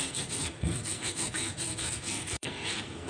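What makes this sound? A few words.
rolling pin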